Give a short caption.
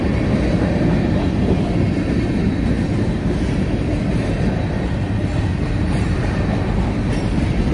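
CSX mixed freight train cars rolling past close by: a steady rumble of steel wheels on the rails.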